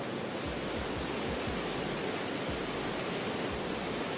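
Fast-flowing mountain river rushing steadily, an even roar of white water, with a few short low bumps underneath.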